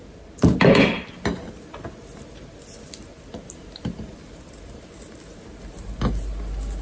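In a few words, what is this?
spoon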